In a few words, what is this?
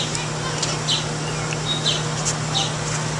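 dog tag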